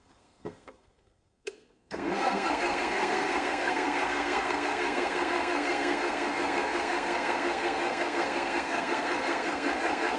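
1969 Allis-Chalmers forklift's gasoline engine cranking on the starter for about nine seconds without catching, on a cold start with the choke on. A couple of light clicks come before the starter engages about two seconds in, and the cranking stops near the end.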